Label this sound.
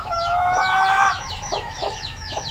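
rooster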